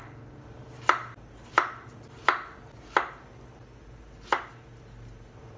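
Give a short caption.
Kitchen knife slicing a peeled banana on a wooden cutting board.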